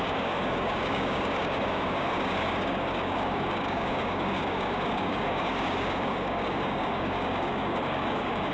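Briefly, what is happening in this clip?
Massey Ferguson 178 tractor's four-cylinder diesel engine running steadily at working revs, together with the PTO-driven SIP Šempeter corn harvester it pulls, cutting and feeding corn stalks. The sound is loud and close and does not change.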